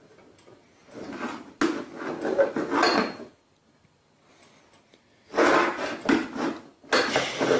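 Two spells of metal tools clattering and scraping, each about two to three seconds long, the first starting about a second in and the second about five and a half seconds in, with sharp clicks among them.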